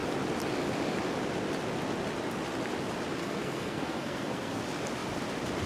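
A steady rushing noise, with a faint high tick about half a second in.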